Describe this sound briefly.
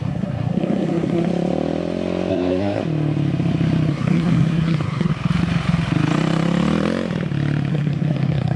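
Dirt-bike engines running and revving on off-road trails, the pitch rising and falling as the riders work the throttle.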